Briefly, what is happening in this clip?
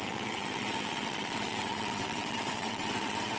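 Small 8-horsepower diesel engine powering the baler's hydraulic pump, running steadily.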